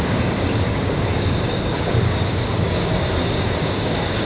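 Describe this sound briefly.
Freight cars, mostly covered hoppers, rolling past close by: a steady rumble of steel wheels on rail.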